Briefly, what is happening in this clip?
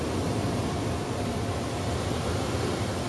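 Gas furnace starting on a call for heat: the draft inducer motor hums steadily while the hot surface igniter heats.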